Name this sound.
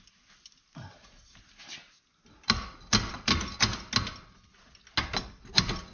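hub tool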